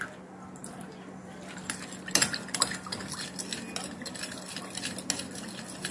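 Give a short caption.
Metal spoon stirring a thin sauce of soy sauce, fish sauce, sugar, cooking wine and vinegar in a ceramic bowl, clinking quickly and repeatedly against the bowl.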